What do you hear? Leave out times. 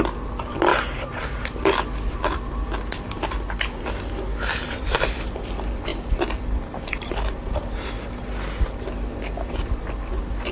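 A person biting and chewing a mouthful of Isan spicy shrimp salad with crisp raw vegetables, with wet crunches and scattered clicks throughout.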